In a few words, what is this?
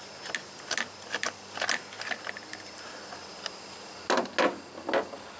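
wrench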